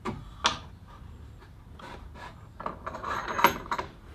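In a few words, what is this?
hand saw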